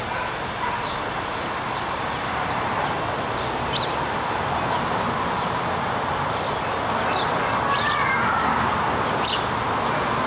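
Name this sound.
ambience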